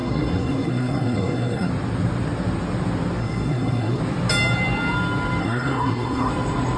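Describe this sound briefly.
MBTA Green Line light-rail car pulling out of an underground station, a steady rumble of wheels and motors.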